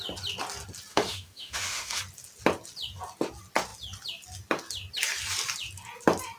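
Hands squeezing and kneading a wet flour, egg and milk mixture in a bowl, with soft knocks and squelches now and then. Short falling bird chirps come again and again behind it.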